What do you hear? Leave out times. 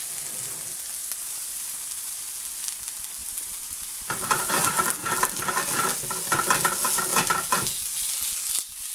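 Beef burger and onions sizzling steadily in a non-stick frying pan.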